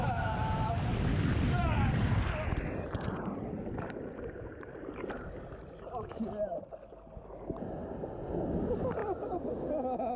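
Water rushing and splashing along a water slide, loud and close on the microphone, with a rider's wordless yells over it.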